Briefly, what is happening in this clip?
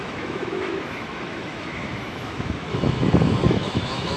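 Street traffic noise.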